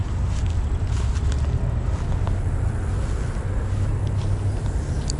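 Steady low drone of motor traffic, with a few faint ticks on top.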